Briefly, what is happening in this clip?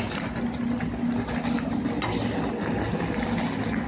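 Thick tomato paste simmering in oil in an iron kadai, with a low bubbling and an occasional sharp pop as it spits.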